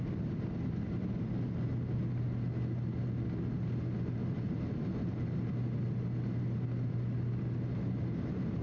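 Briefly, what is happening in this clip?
Cabin noise of a Boeing 767-300 taxiing along the runway after landing: a steady low drone from the engines at idle, with the rumble of the airliner rolling on its wheels.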